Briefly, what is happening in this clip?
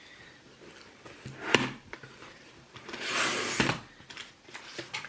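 Cardboard shipping box being handled.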